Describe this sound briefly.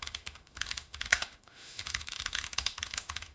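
Typing on a computer keyboard.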